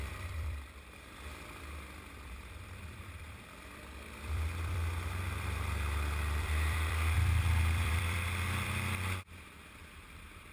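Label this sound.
paramotor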